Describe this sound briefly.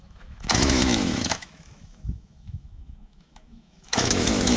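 Husqvarna 236 two-stroke chainsaw being cold-started: a pull on the starter cord.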